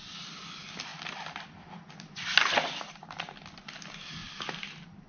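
Paper pages of a picture book rustling as a page is turned and the book is handled, with the loudest swish and a few light taps about two and a half seconds in.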